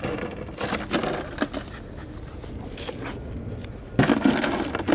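Presa Canario puppies play-fighting: irregular bursts of scuffling and rough play noise, about five of them, the longest and loudest near the end while two puppies tug at a rope toy.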